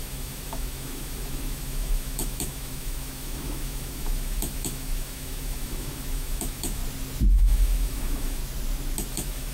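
Five pairs of faint computer clicks, each a quick double click, coming every two seconds or so as the document on screen is advanced, over a low steady hum. A dull low thump about seven seconds in.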